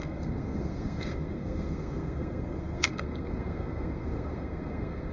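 Steady low rumble on the microphone, with a few small clicks from a spinning reel being handled, the sharpest about three seconds in.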